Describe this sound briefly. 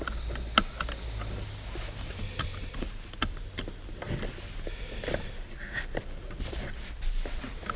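Irregular small metallic clicks and rustling of the umbrella canopy fabric as a hand works a bicycle spoke against a broken umbrella rib to fit it as a splint.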